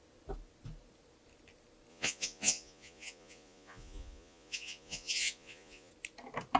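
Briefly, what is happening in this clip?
LEGO bricks being handled and pressed together: irregular plastic clicks and rattles in clusters.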